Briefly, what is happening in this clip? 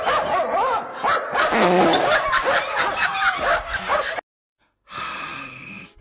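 A dog barking, mixed with people laughing.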